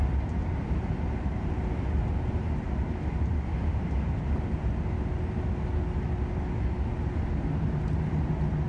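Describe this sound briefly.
Volvo FH 500 truck running at speed, its 13-litre straight-six diesel and tyres giving a steady low drone.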